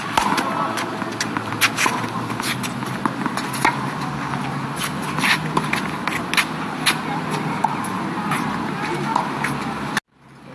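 Tennis rally on an outdoor hard court: irregular sharp pops of a tennis ball struck by rackets and bouncing, with some louder close hits from the near player, over steady traffic hum. Near the end the sound cuts off abruptly.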